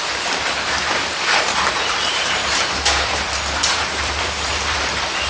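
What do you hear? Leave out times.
Outdoor ambience: a steady hiss with birds chirping over and over, and scattered faint clicks.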